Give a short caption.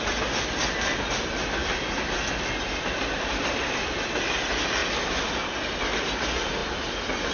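Double-stack container well cars of a freight train rolling past at speed: steady wheel-on-rail noise with repeated clicks.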